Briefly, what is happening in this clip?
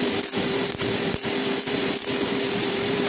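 A workshop machine running with a steady hum and a held tone.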